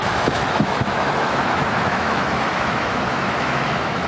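Steady rushing noise of highway traffic mixed with wind on the microphone.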